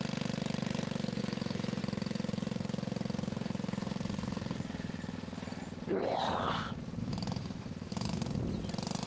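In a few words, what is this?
ATV engine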